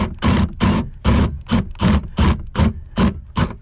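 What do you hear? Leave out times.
Cordless drill boring a hole into a truck camper's wall panel: the motor spins up with a rising whine and runs steadily.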